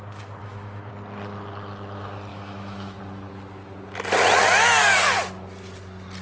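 Makita 18-volt battery top-handle chainsaw run in one short burst of about a second near the end, its motor whine rising as the chain spins up and falling as it winds down. A steady low hum runs underneath throughout.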